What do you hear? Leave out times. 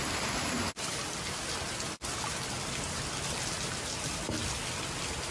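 Steady rain falling.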